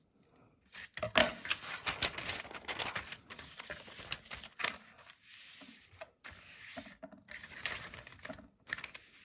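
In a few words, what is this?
paper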